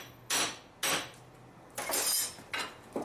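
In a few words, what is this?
blacksmith hammer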